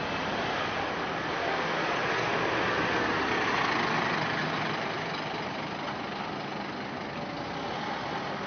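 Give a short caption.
SBS Transit single-deck city bus pulling away and driving close past.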